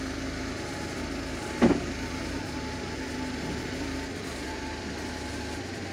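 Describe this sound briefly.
Tractor engine idling steadily while its front loader works.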